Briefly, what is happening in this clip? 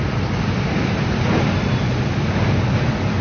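Steady low drone of a car ferry's engines running while it is moored, with no change in pitch.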